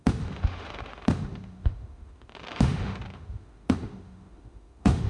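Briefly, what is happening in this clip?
Japanese aerial firework shells bursting overhead.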